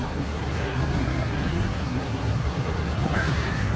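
Steady background noise with a low rumble and an even hiss, with no distinct events.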